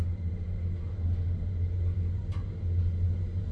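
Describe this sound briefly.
Lutz passenger elevator car travelling down between floors.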